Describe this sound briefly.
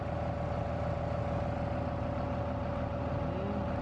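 Electric DEF transfer pump on a 275-gallon tote running steadily while it pumps fluid, a steady whine over a low rumble.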